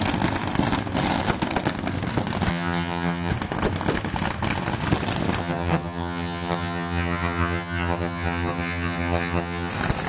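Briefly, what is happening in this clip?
Firecrackers in a burning Ravana effigy going off in a dense, continuous crackle of rapid small bangs.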